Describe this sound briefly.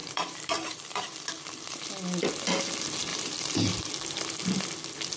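Sliced onions sizzling in hot oil in a pressure cooker as they are sautéed, with a steady frying hiss.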